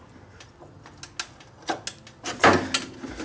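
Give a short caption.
Scattered metal clinks and knocks of hand tools and car parts being handled during suspension work, at uneven intervals.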